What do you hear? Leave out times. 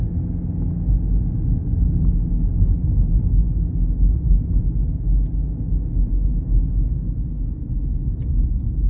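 Car driving on a country road, heard inside the cabin: steady low engine and tyre rumble.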